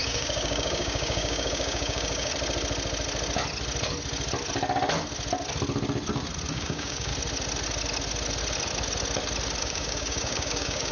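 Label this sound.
drill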